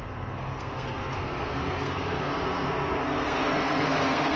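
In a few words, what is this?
vehicle engine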